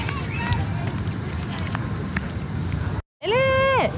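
Steady low outdoor rumble with faint voices and a few light clicks. Near the end the sound cuts out for a moment, then a high voice holds a loud, drawn-out 'nooo' on one steady pitch for about half a second.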